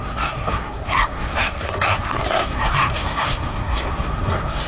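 English Bulldog giving a quick run of about ten short, high excited yelps and whines in its first three seconds or so, then falling quiet.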